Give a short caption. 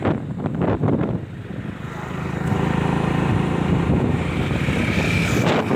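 Motorcycle engine running while riding, with wind buffeting the microphone in gusts. Short vehicle-horn toots sound a few times along the way.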